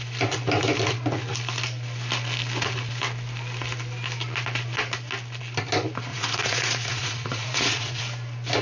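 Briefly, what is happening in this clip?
Bubble-wrap packaging crinkling and rustling in irregular bursts as it is handled and cut open with scissors, over a steady low hum.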